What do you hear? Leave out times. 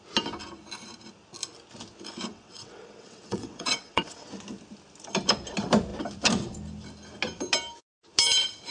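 Irregular metal clinks and knocks as a rusted, stuck brake caliper is worked loose from its disc on a Volvo 940.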